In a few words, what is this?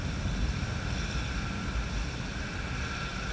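ambient rumble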